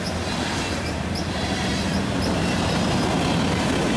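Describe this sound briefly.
Freight cars rolling past, a steady rumble with the clickety-clack of wheels over rail joints.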